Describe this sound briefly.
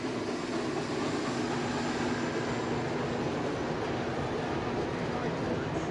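Reading Blue Mountain and Northern steam locomotive No. 425 approaching and crossing a bridge, its rumble growing steadily louder.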